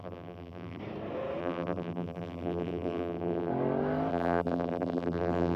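1968 Chevrolet C10 stepside pickup's engine running hard under acceleration. Its pitch climbs for about three seconds, then drops sharply about four and a half seconds in as the driver lifts off.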